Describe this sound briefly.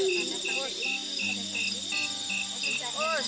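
Crickets chirping steadily at night.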